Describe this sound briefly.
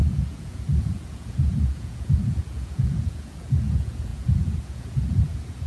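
A human heartbeat recorded with a smartphone stethoscope app and played back over a speaker.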